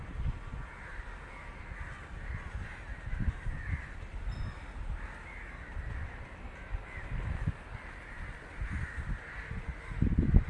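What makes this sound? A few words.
crow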